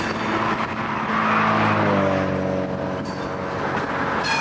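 Freight train cars rolling past on the rails. About two seconds in, an engine's hum is heard and drops in pitch as it goes by.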